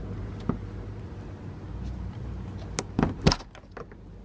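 A few sharp plastic clicks and knocks as a push-in plastic plug is worked out of a truck's wheel well liner, loudest about three seconds in, over a low steady rumble.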